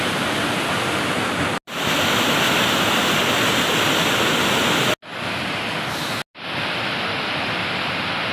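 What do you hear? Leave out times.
Waterfall rushing over rock: a steady, dense noise of falling and churning water, broken by three short silent gaps where the shots are cut.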